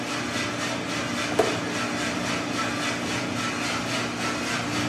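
Small drum coffee roaster running: beans tumbling in the rotating drum, a steady noise with a regular pulsing over a low hum. One sharp click about one and a half seconds in.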